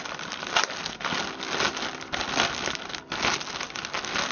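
Clear plastic bag crinkling and rustling as it is handled and pulled open around a folded garment, with quick irregular crackles.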